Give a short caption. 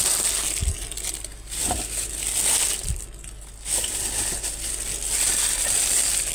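Hands handling pieces of raw pork offal, making a crinkling, rustling noise that comes and goes.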